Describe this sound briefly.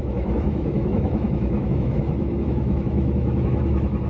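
Jayakarta Premium passenger train running at speed, heard from inside the coach: a steady, loud low rumble of wheels on the rails with a low hum underneath.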